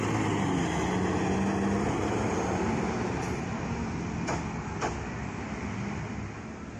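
Diesel engine of a Sudiro Tungga Jaya intercity coach pulling away, its engine and road noise fading steadily as it leaves, over passing road traffic. Two short sharp clicks about four and a half seconds in.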